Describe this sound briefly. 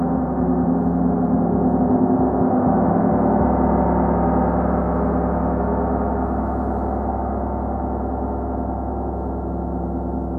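A 36-inch Metatron gong played with Olli Hess moveline felt mallets in the 60 mm size: a sustained, shimmering wash with a deep steady hum underneath.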